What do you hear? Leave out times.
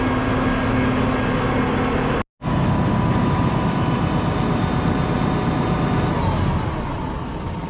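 A large engine running steadily at high speed.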